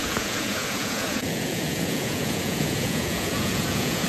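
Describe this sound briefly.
Waterfall water rushing and splashing down rock chutes, a steady rush of white water.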